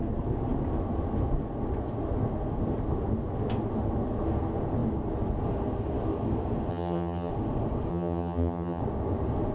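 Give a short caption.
Bavarian Zugspitze Railway rack (cog) train running uphill through its tunnel, heard inside the driver's cab: a steady, loud running drone with a few sharp clicks.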